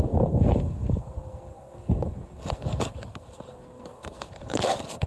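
Handling noise from a handheld phone microphone being moved about outdoors: a low rumble at first, then scattered knocks and rustles, with one sharp bump about four and a half seconds in.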